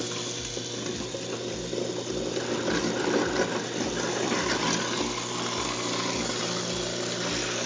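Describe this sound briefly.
InSinkErator Contractor 1000 (1 HP) garbage disposal running with the tap on, grinding pineapple and melon scraps.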